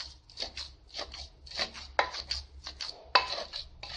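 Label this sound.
mortar and pestle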